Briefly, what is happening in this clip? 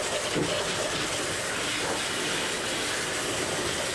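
Pressure washer spraying a jet of water onto a disassembled outboard motor: a steady hiss of spray spattering on the metal, with a faint steady whine.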